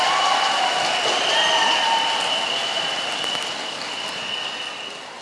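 Audience applauding, the clapping gradually dying away.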